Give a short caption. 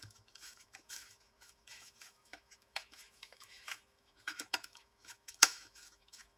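A small precision screwdriver turns screws into the plastic palm rest of a Lenovo ThinkPad T420 laptop, in stretches of fine, rapid ticking.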